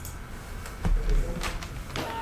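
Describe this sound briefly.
Clicks and knocks from a computer mouse and keyboard at a desk: a few faint clicks.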